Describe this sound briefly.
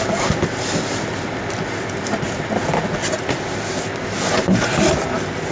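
A knife cutting the packing tape on a cardboard shipping box and the box being opened: scattered scrapes, rustling and knocks of cardboard and packing material being handled.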